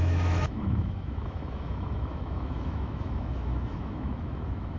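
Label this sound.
wind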